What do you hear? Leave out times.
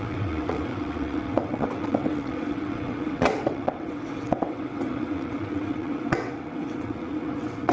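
Plastic fan blades and hub clicking and knocking as they are handled.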